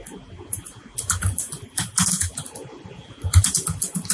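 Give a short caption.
Typing on a computer keyboard.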